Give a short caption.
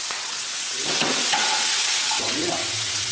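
Beef chuck browning in hot oil in a frying pan, sizzling steadily.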